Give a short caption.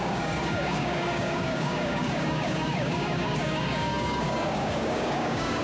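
A siren sweeping up and down.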